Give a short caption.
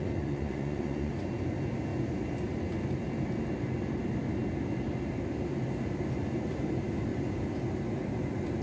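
Airliner cabin noise in flight: the steady low roar of the engines and rushing air, with a faint steady whine above it.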